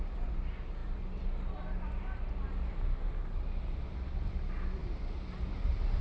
Walking in the temple, Traffic Sound, Small towns
7 September 2014, ~11:00